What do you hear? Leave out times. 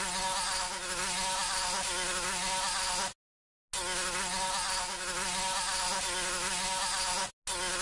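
A fly buzzing in flight: a steady droning buzz whose pitch wavers slightly. It cuts off into dead silence several times.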